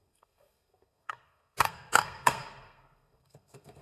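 Hammer tapping a steel anchor rod to drive a fischer injection mesh sleeve into a drilled hole in perforated brick: one light knock, then three sharp strikes about a third of a second apart, each ringing briefly, and a few faint knocks near the end.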